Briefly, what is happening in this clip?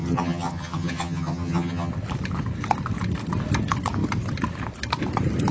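Horses' hooves clip-clopping on an asphalt road as several walking horses pass close by, a quick irregular run of sharp clicks, over a steady low rumble.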